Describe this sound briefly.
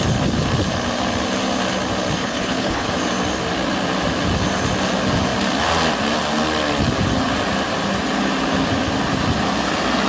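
DJI Agras T30 agricultural spraying drone in flight, its six rotors making a steady whirring drone.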